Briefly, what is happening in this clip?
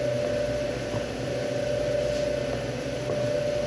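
Steady hum of room machinery with one constant mid-pitched drone, typical of a cutting room's cooling or ventilation, and a few faint taps of a knife on a plastic cutting board as beef is sliced into steaks.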